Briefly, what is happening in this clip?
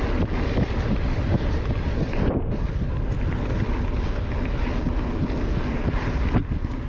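Wind rushing over the microphone of a camera on a mountain bike being ridden hard, with irregular knocks and rattles from the bike over rough ground.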